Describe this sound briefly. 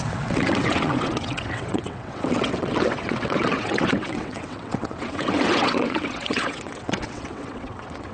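Water from a hose running into a plastic tub of broken ice.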